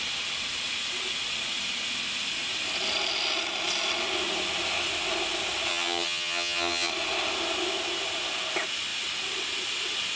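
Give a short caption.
Vacuum oil extractor hose sucking oil out of the engine's oil filter housing, a steady hiss.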